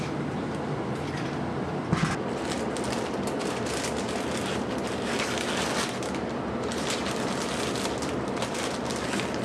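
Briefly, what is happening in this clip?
Laminar flow hood blower running with a steady whoosh and low hum, with a few sharp clicks from handling the bagged tins and the heat sealer.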